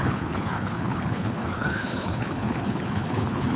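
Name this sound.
boat engine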